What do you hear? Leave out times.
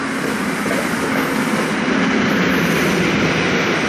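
NJ Transit passenger train's coaches rolling past the platform and picking up speed, the wheel and rail noise growing steadily louder.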